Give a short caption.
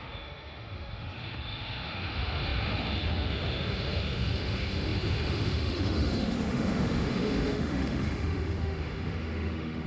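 Boeing 777-300 jet airliner on landing approach passing low overhead.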